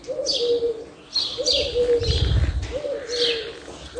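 A dove cooing over and over, one two-part coo about every second and a half, while a smaller bird chirps in higher, falling notes between the coos.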